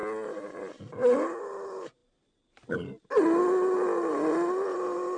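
Wild boar calling: a run of short calls that rise and fall in pitch over the first two seconds, then after a pause one long call of about two seconds at a steady low pitch that cuts off suddenly.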